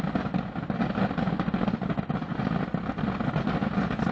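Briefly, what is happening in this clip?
Thousands of firework rockets and aerial bombs going off without pause in the Descarga, heard from far off as one unbroken rolling rumble with fine crackle running through it.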